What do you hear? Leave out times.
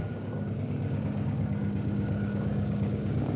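Honda H22A DOHC four-cylinder engine idling steadily, picked up close to the engine block.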